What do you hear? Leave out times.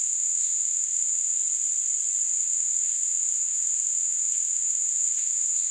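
Insect chorus in a summer forest: a steady, high-pitched drone, with faint short chirps now and then.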